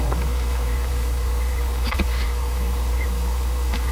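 A steady low hum under one light click about two seconds in, from hands working a carved wooden lure bedded in modelling clay.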